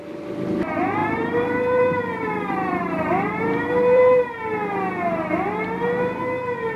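A siren wailing, its pitch rising and falling in slow sweeps about every two seconds, starting about a second in.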